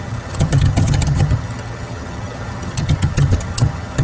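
Computer keyboard typing as an email address is keyed into a form: two quick runs of keystrokes with a pause of about a second and a half between them.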